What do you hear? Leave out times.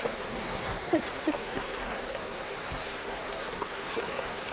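Steady rush of a stream flowing over rocks.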